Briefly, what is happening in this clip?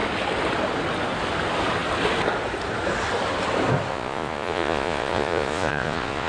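Steady rushing wash of wind and water around a small boat's hull, with no clear pitch or rhythm.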